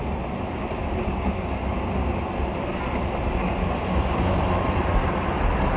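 Model railway diesel locomotive and a rake of wagons running past on the layout track: a steady rumble of wheels and motor that grows louder as the train comes close.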